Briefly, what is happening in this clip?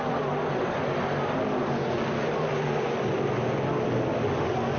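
A field of dirt-track Modified race cars running hard around the oval, their V8 engines rising and falling in pitch as cars pass and go through the turns, loud and continuous.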